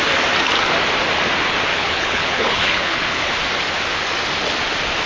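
Shallow surf washing at the shoreline: a steady rushing hiss of water that eases off slightly toward the end.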